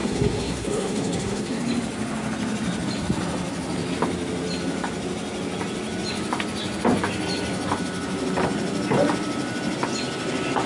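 Evening outdoor ambience: a faint steady background with insects and scattered short bird chirps, a thin steady insect-like tone in the second half, and a few light clicks.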